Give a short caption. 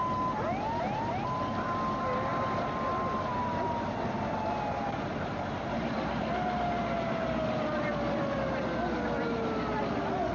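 Street-parade noise: crowd chatter over passing vehicles.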